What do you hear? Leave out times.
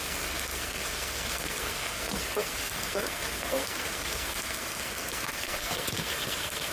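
Steady, fairly faint rain falling on a garden.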